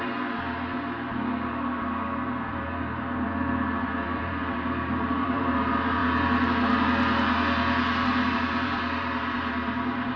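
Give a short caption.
A gong played continuously, building a dense wash of many overlapping ringing tones with no separate strikes standing out.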